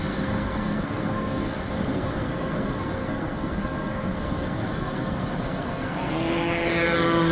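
Electric outrunner motor and pusher propeller of a scratch-built R/C foam plane (E-max CF2822) whining in flight, faint at first. About five and a half seconds in, as the plane passes low and close, the whine grows louder and rises in pitch with a sweeping whoosh.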